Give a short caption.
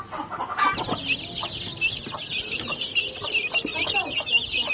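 Chickens clucking.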